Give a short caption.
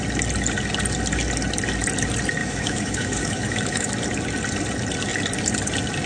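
Aquarium air stone bubbling steadily: a continuous wash of water with many tiny crackles from bubbles breaking at the surface.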